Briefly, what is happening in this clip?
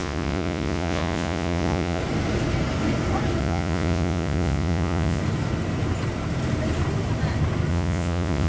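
Cabin noise inside a 2009 NABI 416.15 (40-SFW) transit bus under way: a steady engine and road rumble with a faint steady whine.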